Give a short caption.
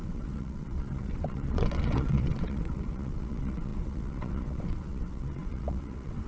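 UAZ 2206 van driving along a gravel track, heard from a dash camera inside the cab: steady engine and road noise.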